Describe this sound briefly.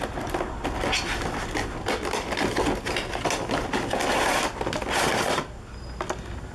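Cardboard box and clear plastic blister packaging being opened and handled.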